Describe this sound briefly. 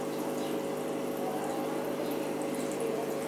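Aquarium pump running with a steady hum, and water trickling and bubbling in the tank.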